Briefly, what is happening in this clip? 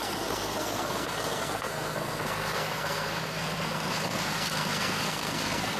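Heavy diesel engines of earthmoving machinery running steadily with a low rumble.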